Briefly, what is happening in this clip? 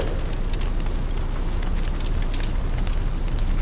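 Open fire crackling: a steady stream of small irregular pops and snaps over a low, continuous rumble.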